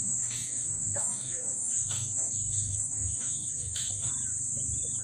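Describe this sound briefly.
Steady, high-pitched insect chorus.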